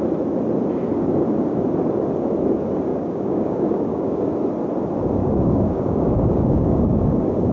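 Jet airliner engines producing a steady, deep rumble that swells about five and a half seconds in.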